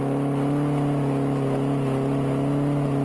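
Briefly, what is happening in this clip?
Car engine held at steady high revs during a tyre-smoking burnout, with the wheels spinning.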